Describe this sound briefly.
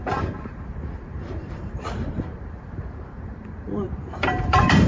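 A cast-iron brake drum being handled and slid over a front wheel hub: scattered metal knocks, clunks and scrapes.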